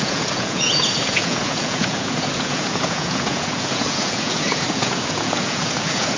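Ponies trotting on a sand arena at a working trot, their hoofbeats faint and soft with a scatter of light ticks.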